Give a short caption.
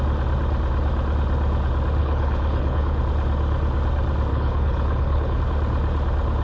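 Grumman AA-5A's four-cylinder Lycoming O-320 engine idling steadily, heard as a low even drone inside the cockpit.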